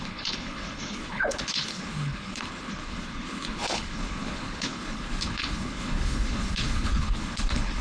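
A wood fire crackling, with irregular sharp pops, over soft sounds of hands pinching and working bread dough.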